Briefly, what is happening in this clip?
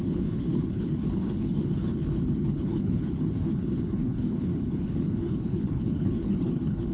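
Steady loud cabin drone of a jet airliner in flight, engine and airflow noise heard through the fuselage beside the wing, with the plane climbing away from the ground.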